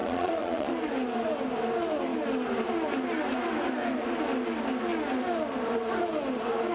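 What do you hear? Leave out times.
A pack of IndyCars with turbocharged V6 engines passing at racing speed, one after another. Each car's engine note falls in pitch as it goes by.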